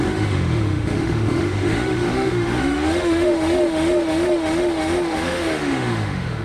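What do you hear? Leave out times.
Bajaj Pulsar RS 200 BS6's single-cylinder engine heard at its exhaust: idling.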